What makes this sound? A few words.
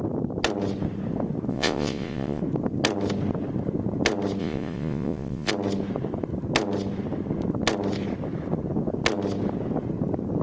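rifle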